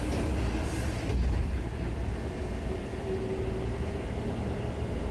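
Onboard running sound of a Tobu 9000 series electric train: a steady rumble of wheels on rail, with one sharp knock about one and a half seconds in.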